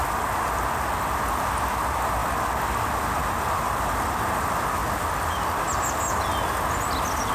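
Steady roar of distant motorway traffic, with a few short bird chirps about five and a half to six and a half seconds in.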